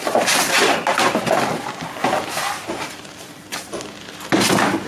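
Stiff dried hide and a paper template rustling and scraping as they are handled and shifted on a tiled floor, in irregular bursts, with a sharper rustle about four and a half seconds in.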